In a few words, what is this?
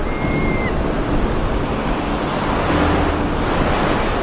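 ocean waves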